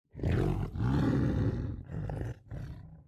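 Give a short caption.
A large animal roaring: two long, loud calls.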